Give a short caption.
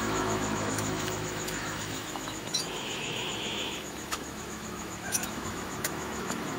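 Insects chirring in the background, a high, evenly pulsing trill.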